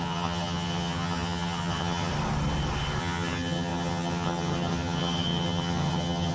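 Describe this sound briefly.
MBB Bo 105 helicopter with twin Allison 250-C20B turboshafts lifting off and climbing away.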